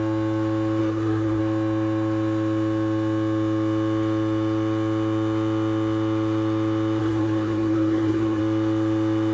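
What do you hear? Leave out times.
Small ultrasonic cleaner running with coins in its water-filled tank: a steady buzzing hum made of several even tones.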